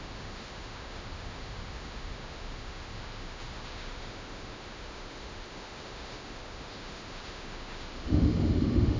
基隆火車站, Keelung City - Thunderstorms
Thunderstorms
Binaural recordings
Sony PCM D100+ Soundman OKM II
Keelung City, Taiwan, 18 July